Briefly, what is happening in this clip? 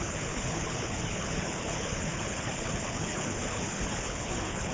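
Rushing water of a rocky mountain river tumbling over boulders in small cascades.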